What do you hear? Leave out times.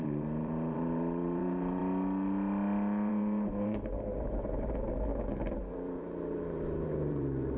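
BMW M4 Competition's twin-turbo straight-six heard right at its M Performance Exhaust tips, revving up hard and dropping back several times as the car pulls through the gears.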